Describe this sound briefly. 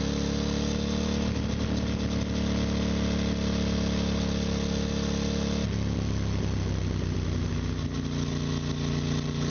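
Ducati Monster 620's air-cooled L-twin engine running at road speed, heard close up with wind noise.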